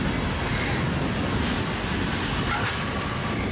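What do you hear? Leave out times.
Diesel freight locomotives pass with engines running and sound a multi-note air horn in two blasts.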